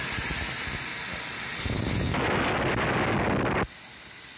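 Steam locomotive 50 4073 hissing loudly as steam is let out low at the front near the cylinders. The steady hiss starts suddenly, grows louder and fuller about two seconds in, and cuts off abruptly near the end.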